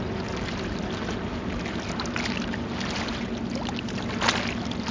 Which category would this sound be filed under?
Soundscapes > Urban